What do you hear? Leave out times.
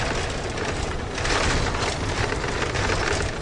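A car driving, with steady road noise and repeated thumps and knocks.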